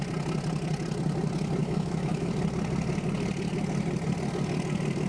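KTMB YDM4 diesel-electric locomotive's engine running steadily under heavy load, pouring black exhaust, heard from alongside the moving locomotive with a steady rushing noise over the low engine sound.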